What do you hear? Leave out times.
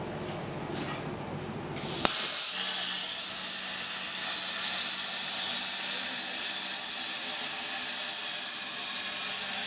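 Plasma torch of a CNC pipe cutting machine cutting a steel pipe.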